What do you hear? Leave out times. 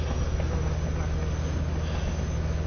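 Heavy vehicle's engine revved up and held in a steady labouring drone as it struggles up a snowy slope, its wheels slipping for traction.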